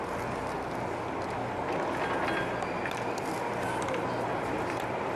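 Steady outdoor noise with faint voices, broken by two sharp knocks about two and a half and four and a half seconds in.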